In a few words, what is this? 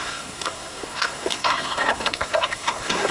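wrench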